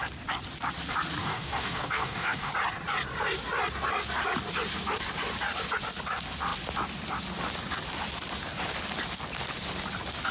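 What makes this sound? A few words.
dog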